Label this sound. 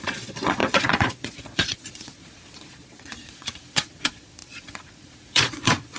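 paper and CD case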